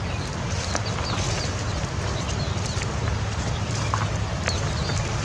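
Small munias (bondol) giving short, high chirps, many scattered calls, with footsteps crunching on dry rice straw and stubble.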